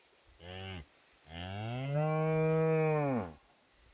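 Cow mooing to her newborn calf: a short low call, then a longer, louder one of about two seconds that ends with a drop in pitch.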